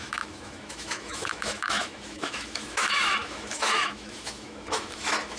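Handling noise: scattered light clicks and short rustles as a camera and its strap are gripped and moved.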